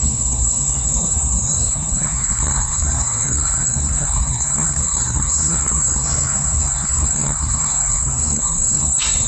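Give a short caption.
Steady high-pitched chorus of crickets or other insects.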